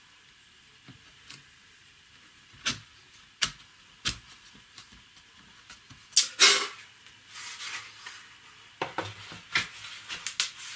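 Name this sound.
plastic parts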